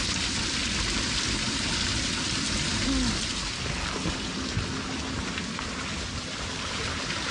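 Small mountain waterfall and stream, water rushing with a steady hiss. A couple of short knocks sound about four and a half and five and a half seconds in.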